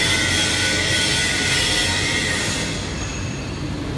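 Compressed air hissing loudly from a pneumatic corner fixing machine for HVAC duct corners. The hiss dies away about three seconds in.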